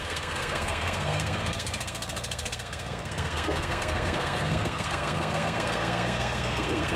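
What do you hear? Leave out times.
Fishing boat's inboard diesel engine running with a low, steady drone.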